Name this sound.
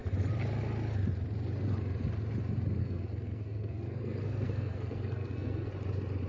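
motorcycle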